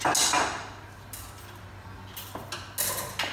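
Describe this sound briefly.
Kitchen utensils and items clattering on a countertop.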